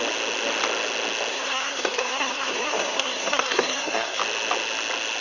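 Canoe paddles dipping into calm water, with faint drips and small splashes over a steady hiss.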